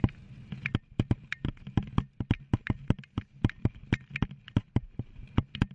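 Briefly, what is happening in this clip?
Mountain bike ridden fast over a rough dirt trail: a constant run of irregular clicks, knocks and rattles as the bike jolts over bumps, over a steady rolling noise.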